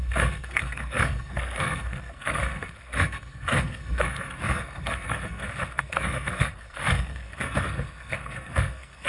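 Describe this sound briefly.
Water splashing and slapping against the bow of a Sunfish sailing dinghy under way through chop, in uneven surges, with wind buffeting the microphone.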